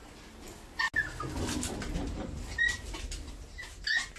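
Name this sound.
dog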